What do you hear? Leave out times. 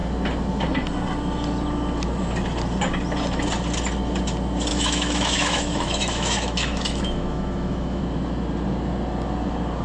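Excavator engine running steadily under working load, with a hydraulic tone that comes and goes as the grab moves. Over it come scattered cracks, knocks and clatters of timber and stone rubble being broken and shifted.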